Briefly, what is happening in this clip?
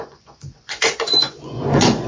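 Hand work on a badminton racket being restrung with BG80 string: a few separate knocks and clacks.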